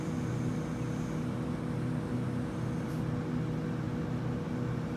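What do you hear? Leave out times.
Standing Waratah electric train with its onboard equipment humming steadily. Three long stretches of air hissing lay over the hum.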